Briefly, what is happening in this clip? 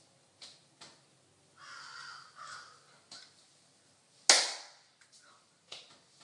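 Hands tapping and slapping against each other while signing.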